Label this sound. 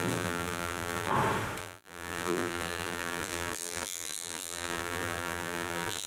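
metal handling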